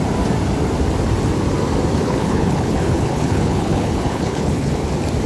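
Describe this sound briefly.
Ocean surf washing over a rocky shore shelf: a steady rush of waves and foam.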